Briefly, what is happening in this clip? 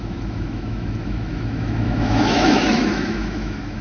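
Road traffic.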